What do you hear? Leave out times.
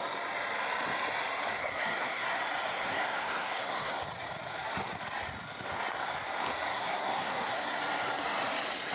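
Traxxas TRX-4 RC crawler's brushed 550 motor and geared drivetrain running with a steady whine.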